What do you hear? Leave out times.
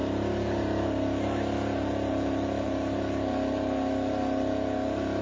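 Yamaha YZR-M1 racing motorcycle's inline-four engine running steadily.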